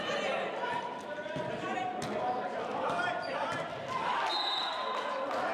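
Volleyball rally in a gymnasium: the ball is struck several times, sharp slaps off hands and forearms echoing in the hall, with players' voices calling over it.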